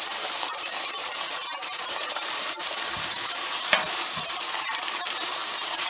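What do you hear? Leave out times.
Slices of turkey bacon frying in oil in a cast-iron skillet.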